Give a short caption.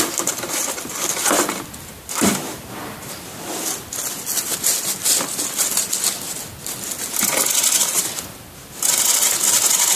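Gerbil gnawing and shredding a cardboard box.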